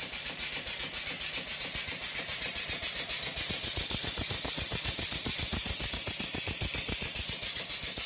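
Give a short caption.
Vertical single-cylinder steam engine running fast on live steam, its exhaust venting from an open pipe in rapid, even chuffs over a steady hiss, while it belt-drives an alternator.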